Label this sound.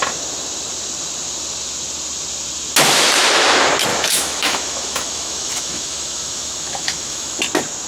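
rifle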